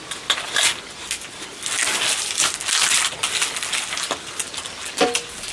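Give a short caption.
Green tea poured from a glass teapot into glass cups in three short pours, a trickling hiss each time. Later come scattered light clinks of glasses and cups and the rustle and crackle of flatbread being torn.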